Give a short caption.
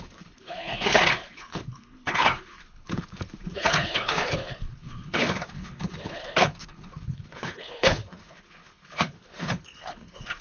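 Goats bleating several times, among frequent sharp knocks and clatter.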